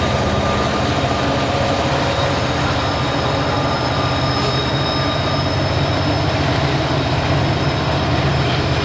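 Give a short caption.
Freight train diesel locomotives and loaded grain cars rolling past close by with a steady low rumble.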